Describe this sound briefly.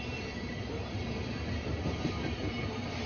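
Loaded CSX coal hopper cars rolling past.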